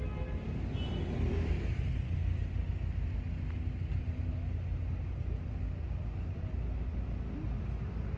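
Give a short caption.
Busy road traffic.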